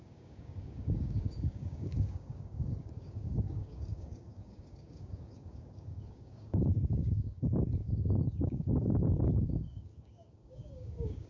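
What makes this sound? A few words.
wind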